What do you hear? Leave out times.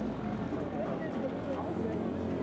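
Voices in a street over a running motor vehicle engine.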